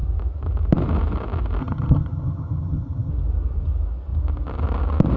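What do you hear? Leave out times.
Aerial firework shells going off.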